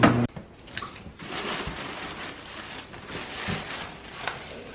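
Tissue paper crinkling and rustling as new shoes are unwrapped from a shoebox, with a few light taps of handling.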